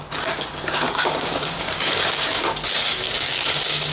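Handling noise from a Funko Mystery Minis blind box: the small cardboard box is pulled open with a few sharp snaps. Then the foil blind bag from inside crinkles as it is handled, growing steadier toward the end.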